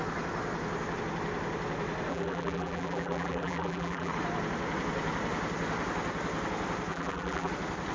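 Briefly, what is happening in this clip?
Anti-hail net knitting machine running at speed: a steady hum under a fast, even mechanical clatter that does not let up.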